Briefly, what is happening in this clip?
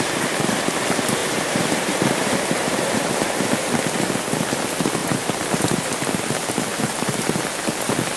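Steady rain pattering on an umbrella overhead and falling on a wet road, a dense, even patter of drops.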